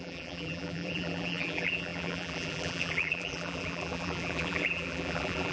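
Laras intercity bus coming up the road, its engine and tyre noise growing steadily louder as it nears. Birds chirp a few times over it.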